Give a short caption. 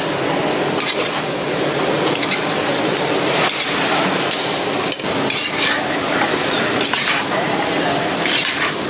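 Metal spatula stirring and scraping fried fish pieces in a large iron kadai, with repeated clinks and scrapes of metal on the pan over a steady sizzle.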